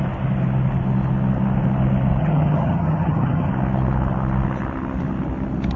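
Steady engine drone: a low hum with a rushing noise above it, unchanging throughout.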